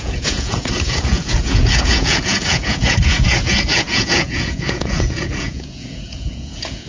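Dry twigs of an old bird's nest rustling and crackling in a rapid scratchy rhythm as it is handled close to the microphone, with a couple of dull low bumps about one and a half and three seconds in.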